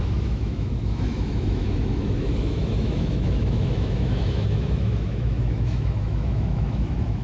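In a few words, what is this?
rumble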